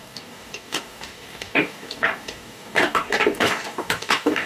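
A deck of playing cards fumbled and spilling: a couple of card-handling noises, then a quick flurry of snapping, slapping clicks as the cards scatter onto the floor. A clock ticks faintly throughout.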